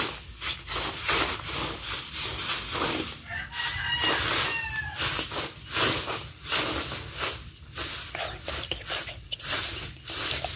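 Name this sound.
broom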